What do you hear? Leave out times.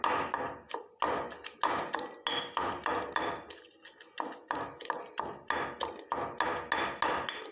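Pestle pounding grilled eggplant, chilies and shallots in a granite mortar.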